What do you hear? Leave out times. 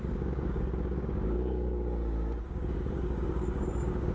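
Kawasaki Ninja ZX-10R inline-four motorcycle engine accelerating hard.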